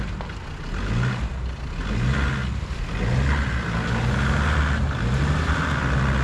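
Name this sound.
diesel engine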